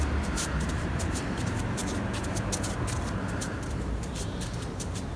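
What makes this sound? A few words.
ambient noise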